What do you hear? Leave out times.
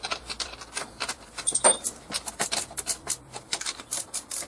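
Clicks, taps and knocks of hands fitting a motorcycle radiator and its plastic shroud back in place.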